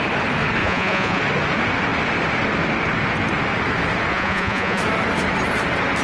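Wind rushing over the camera's microphone on a moving Honda Click 150i scooter, with the steady hum of its single-cylinder engine and tyre noise beneath.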